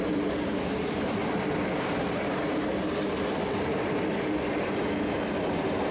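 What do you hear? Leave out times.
Long train of PKP Intercity passenger coaches passing close by, a loud, steady rolling noise of steel wheels on the rails with a low hum underneath.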